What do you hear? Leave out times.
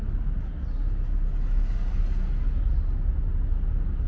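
Steady city traffic rumble.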